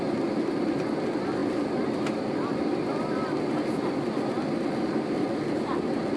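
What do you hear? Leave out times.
Steady cabin noise of an Airbus A320 in flight, heard from a seat over the wing: an even, unbroken rush of engine and airflow noise.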